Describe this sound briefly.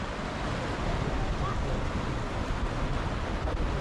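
Steady wind on the camera microphone over a haze of sea surf.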